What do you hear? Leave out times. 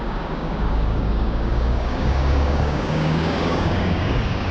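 A van's engine droning as it passes close by, over wind rushing on the microphone.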